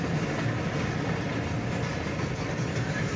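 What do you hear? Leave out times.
Freight train of railroad tank cars rolling past, steel wheels running steadily on the rails.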